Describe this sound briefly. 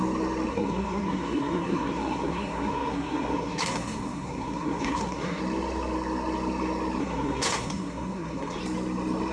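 John Deere 17D mini excavator's diesel engine running steadily while it digs, its pitch dipping slightly at times.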